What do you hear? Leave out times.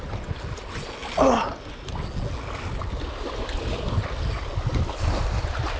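Wind buffeting the microphone in a steady low rumble, with sea waves washing against the rocks.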